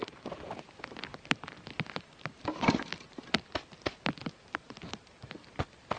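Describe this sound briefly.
Irregular pattering ticks of heavy wet snow falling on a canvas tent.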